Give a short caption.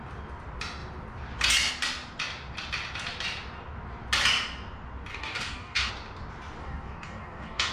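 An open-end wrench working a bolt that fastens an awning bracket to a steel roof basket: irregular metal clicks, clinks and scrapes as the wrench is turned and reset on the bolt head.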